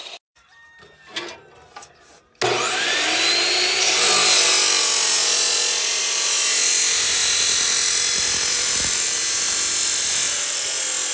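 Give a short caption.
Abrasive cut-off saw grinding through red steel square tubing: two long cuts.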